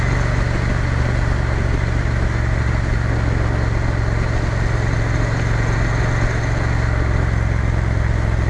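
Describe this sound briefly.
Triumph Bonneville T120's parallel-twin engine running steadily under way, over a constant rush of wind and road noise.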